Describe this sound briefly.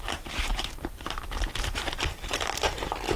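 Sheets of paper rustling and crinkling as they are lifted and flipped through in the pockets of a leather accordion file, a dense run of small crackles and rustles.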